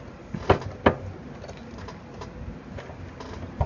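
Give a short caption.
Scattered light clicks and knocks with two short rustles, from hands working the wiring and plastic plug connectors inside an open Realistic SCT-29 cassette deck.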